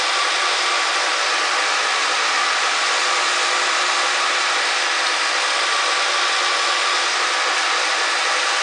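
Monarch metal lathe running under power, its cutting tool taking a light cut of about 25 thou on a small steel part. A steady whir with several fixed tones, unchanged throughout.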